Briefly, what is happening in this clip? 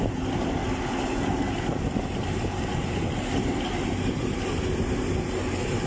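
Diesel engine of a Caterpillar excavator running steadily under load as it digs sand out of the pipeline trench.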